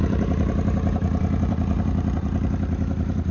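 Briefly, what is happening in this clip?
2016 Yamaha YZF-R1's crossplane inline-four engine idling steadily through an aftermarket SC-Project exhaust.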